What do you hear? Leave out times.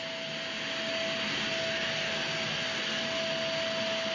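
Corded stick vacuum cleaner switched on, its motor spinning up to a steady whine over the rush of suction and running as it is pushed across the floor.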